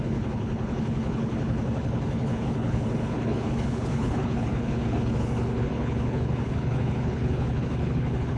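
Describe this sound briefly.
Semi truck's diesel engine running steadily, heard from inside the cab over road noise.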